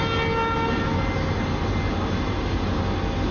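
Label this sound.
train horn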